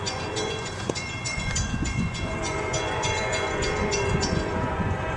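Grade-crossing bell ringing about three strokes a second, stopping about three-quarters of the way in. From about halfway in, the horn of the approaching CSX locomotive 516 sounds a steady, held chord.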